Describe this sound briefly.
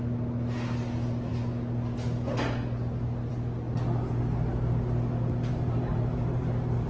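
Room tone of a small shop: a steady low hum with faint voices and a few light knocks and clatters.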